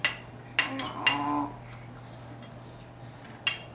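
Hard plastic toy pieces knocked together by a baby: a few sharp clacks in the first second and a half, and one more near the end.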